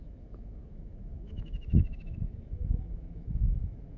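Low rumbling noise on the microphone, with a few louder thumps in the second half. About one and a half seconds in comes a short, high, rapid trill, sliding slightly down in pitch, typical of a bird call.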